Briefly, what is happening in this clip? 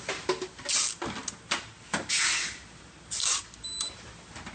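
Handling noise from plastic device housings and bubble-wrap bags on a workbench: several short rustling swishes and light knocks.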